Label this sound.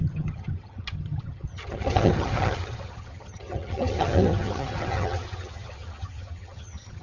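fish splashing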